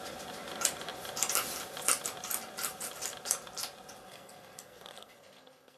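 Guinea pigs chewing red bell pepper: a quick run of crisp crunching bites, then fading away near the end.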